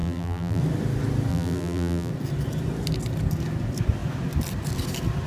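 A steady low mechanical hum, like a running engine, under a few faint clicks and rustles of fingers working nylon monofilament fishing line in the second half.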